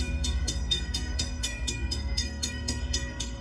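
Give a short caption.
An approaching diesel-hauled BNSF coal train, its locomotives giving a steady deep rumble.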